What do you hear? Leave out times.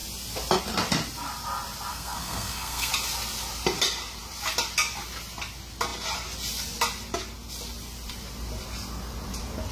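Beef sizzling as it fries in a large metal pot, with a spoon stirring it and knocking and scraping against the pot in frequent sharp clinks.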